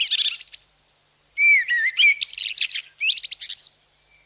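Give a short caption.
A songbird singing.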